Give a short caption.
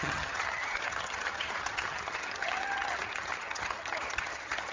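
Audience applauding.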